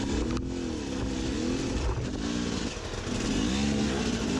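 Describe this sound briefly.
Sherco enduro motorcycle engine revving up and down over and over as the bike is ridden slowly through a rocky stream bed.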